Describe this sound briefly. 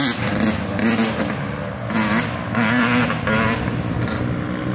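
Dirt bike engine revving up and down as it rides the track.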